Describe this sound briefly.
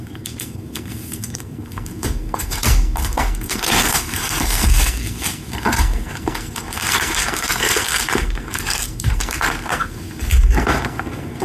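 Cellophane shrink wrap being torn and crinkled off a trading-card hobby box, with a few knocks as the box and packs are handled on the table.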